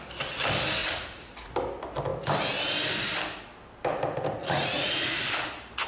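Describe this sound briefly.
Cordless drill-driver backing wood screws out of a plywood crate.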